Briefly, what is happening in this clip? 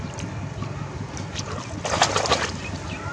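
Live catfish thrashing in a wire basket in shallow water, splashing in two bursts.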